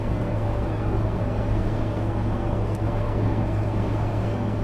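A steady low hum with an even hiss over it, and a faint click about three seconds in.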